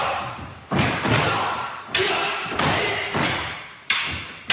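Wooden practice weapons striking each other in a fast kata exchange, about eight sharp clacks. Each clack rings on in a large hall.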